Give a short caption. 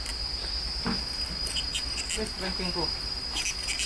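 Steady high-pitched insect drone, one unbroken tone that holds level throughout.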